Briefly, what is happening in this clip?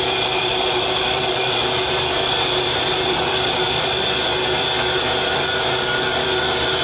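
STYLECNC STL1530 CNC wood turning lathe running, its cutter shaping a spinning wooden spindle as the carriage feeds along it. It makes a steady machine hum and whine over the hiss of the cut.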